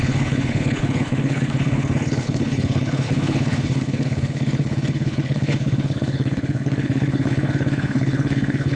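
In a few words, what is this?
motorcycle engine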